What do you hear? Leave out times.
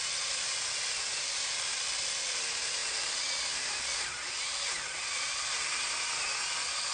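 A cordless 21-volt Eurox battery chainsaw with a 12-inch bar, cutting steadily through a thick jackfruit branch.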